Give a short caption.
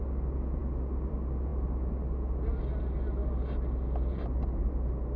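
Steady low rumble of a car's road and engine noise, heard from inside the moving car's cabin.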